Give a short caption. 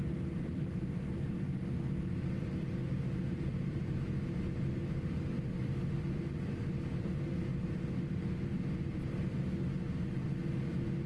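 Cabin noise of a Boeing 787-8 taxiing: a steady low rumble from its GE GEnx engines at taxi power, with a constant hum over it.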